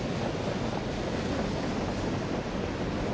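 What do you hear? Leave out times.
Mixed freight train rolling past on the track.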